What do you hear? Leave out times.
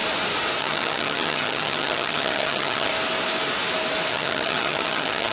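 A jet turbine running steadily: an even rush of noise with a faint, slightly wavering whine, holding the same level throughout.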